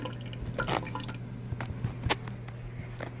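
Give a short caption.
Water from a bathroom faucet trickling into the sink and over a hand, with scattered drips and splashes.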